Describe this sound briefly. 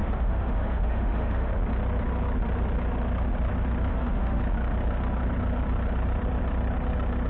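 1942 Fordson Model N's 4.4-litre four-cylinder petrol/TVO engine running steadily, close up.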